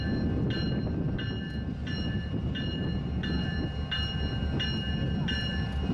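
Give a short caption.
Canadian Pacific freight-style train led by a GP20C-ECO diesel locomotive rolling past, with the engine running and the wheels clacking in a steady rhythm.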